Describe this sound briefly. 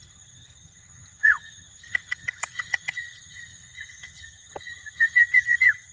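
Bird calls.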